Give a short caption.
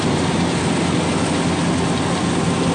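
Yanmar 850 rice combine harvester running steadily under load as it cuts rice, heard from the driver's seat: the engine and the cutting and threshing machinery make one loud, unbroken hum.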